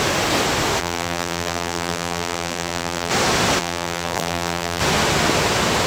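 Campfire of coals and small flames under a wire grill, hissing steadily, with one sharp crackling pop about four seconds in.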